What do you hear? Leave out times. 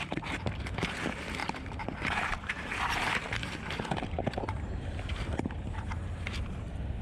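A dog chewing a dried cow ear: irregular crisp cracks and crunches.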